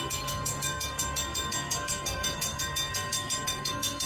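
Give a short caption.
Railroad grade-crossing bell ringing in a rapid, even beat as the crossing signals activate and the gate lowers for an approaching train.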